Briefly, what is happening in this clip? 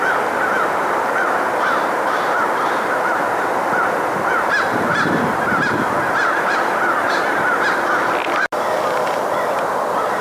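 A flock of geese honking, many overlapping calls at once.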